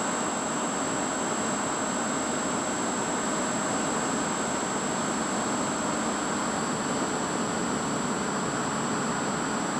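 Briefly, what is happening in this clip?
Bixler 2 foam model plane's electric motor and pusher propeller running steadily in flight, heard from on board with a dense wind rush over the camera microphone. The motor's thin whine shifts slightly in pitch a few times.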